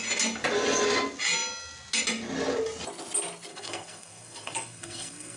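A flat metal spatula scraping and clinking on an iron tawa as spinach vadis are pried up and turned over. There are several strokes, most of them in the first half.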